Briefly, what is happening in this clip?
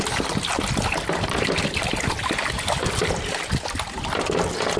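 Dogs lapping water from a clear plastic bowl, a rapid, irregular run of wet clicks and splashes.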